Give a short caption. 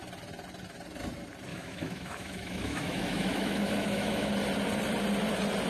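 Mitsubishi Fuso Canter dump truck's diesel engine running at low speed, with a few sharp knocks.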